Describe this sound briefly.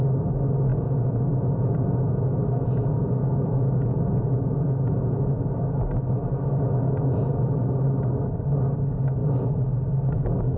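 Motorcycle engine running steadily at cruising speed, a constant low drone with heavy wind and road rumble.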